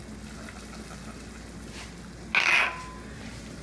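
A single sharp metallic clink about two and a half seconds in, followed by a brief ringing tone: a small stainless steel prep bowl knocking against the stainless sauté pan as the shallots and garlic are tipped out.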